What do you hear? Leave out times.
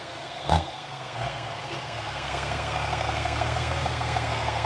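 Dodge Ram diesel pulling truck under full throttle.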